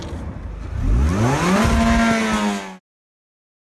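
Car engine revving up as the car pulls away: its pitch rises for under a second, then holds steady, and the sound cuts off abruptly about three seconds in.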